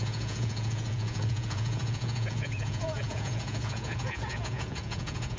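Small engine of a ride-on park car running steadily under throttle, a low hum with a rapid even chug.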